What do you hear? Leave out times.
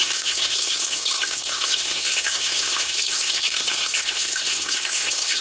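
Aquarium filter outflow splashing and trickling steadily into the tank's water surface, a continuous bright watery patter.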